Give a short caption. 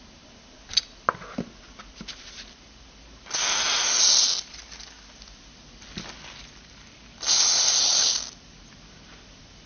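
The clockwork wind-up motor of a 1970s MFZ tin toy speed boat is wound with light ratchet clicks.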